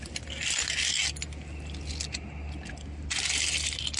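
Loose seashells crunching and clinking, with two longer crackly crunches about two and a half seconds apart and small sharp clicks between them.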